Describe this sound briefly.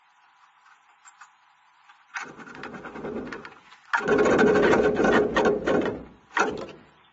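Hand and tool work at a gas furnace's gas valve and brass inlet fitting: bursts of rapid clicking and scraping.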